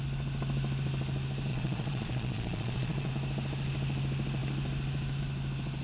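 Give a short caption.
Robinson light helicopter in cruise, heard inside the cabin: the engine and rotors make a steady drone with a strong low hum.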